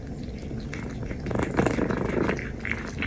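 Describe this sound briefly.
Persian cat eating soft homemade meat-and-egg cat food from a glass plate.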